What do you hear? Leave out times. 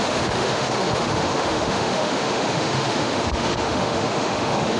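Rushing water of a river in spate: a steady, even noise of fast-flowing floodwater, with a few faint clicks.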